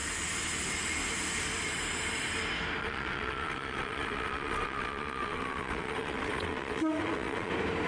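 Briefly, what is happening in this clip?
Diesel multiple unit running in along the platform, its engine and wheels on the rails making a steady noise that grows a little louder as it comes closer.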